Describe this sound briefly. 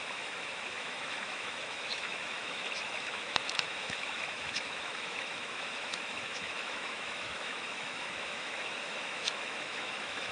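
Shallow river rapids rushing steadily, with a few faint clicks.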